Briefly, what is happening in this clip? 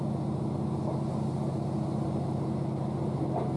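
Steady low drone of a Class 769 train's underfloor MAN D2876 six-cylinder diesel engine together with wheel and track noise, heard inside the coach.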